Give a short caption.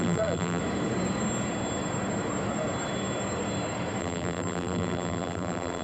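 JF-17 Thunder fighter's Klimov RD-93 turbofan in flight during a flying display.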